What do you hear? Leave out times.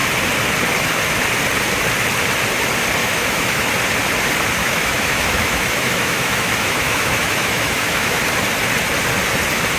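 Water pouring down a stepped stone waterfall and splashing into a pond: a steady rushing sound that doesn't let up.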